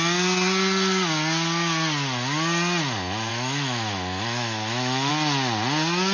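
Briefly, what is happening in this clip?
Gas chainsaw cutting wood near the ground.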